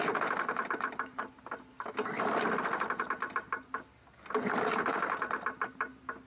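Pull cord of an MTD Yard Machines 21-inch push mower yanked three times, each pull turning the engine over in a quick run of clattering strokes without it firing. A rattle comes from inside the engine even though it seems to have compression, and the owner takes it for a dead engine.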